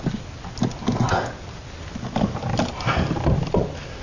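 Heavy car battery knocking and scraping against its tray and the surrounding parts as it is lowered in and seated, in several clusters of short knocks, the sharpest just before the end.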